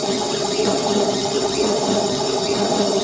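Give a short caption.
CNC milling machine cutting, its spindle giving a steady whining hum as a small end mill engraves lettering into an aluminium plate.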